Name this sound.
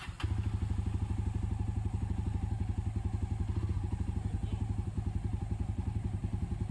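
motorcycle engine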